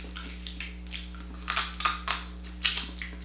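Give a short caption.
Close-up eating sounds: crab shell being cracked and picked apart by hand.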